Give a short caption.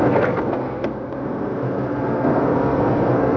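A 2014 DAF LF55 220 lorry's diesel engine runs steadily under way, heard from inside the cab.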